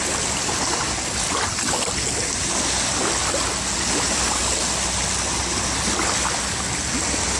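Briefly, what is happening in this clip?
Small, gentle sea waves lapping and breaking on a sandy shore: a steady wash of water with frequent small splashes.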